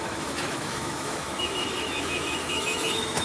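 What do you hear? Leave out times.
Street traffic and crowd voices, with vehicle horns.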